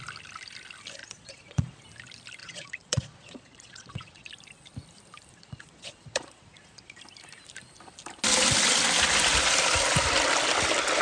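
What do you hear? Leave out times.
Watermelon juice trickling and dripping through a plastic strainer into a pot as pulp is pressed with a steel tumbler, with occasional light knocks.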